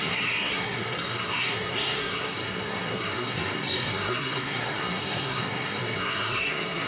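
Steady street-traffic background with a constant low hum and scattered short, high beeps and horn toots. Over it come a few faint small clicks as the number drums of a mechanical motorcycle odometer are turned by hand.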